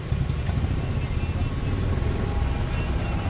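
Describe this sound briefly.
Small electric table fan running right beside the microphone, its airflow buffeting it in a steady, unevenly fluctuating low rumble.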